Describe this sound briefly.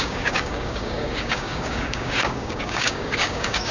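Rubber-coated knit work gloves being pulled on.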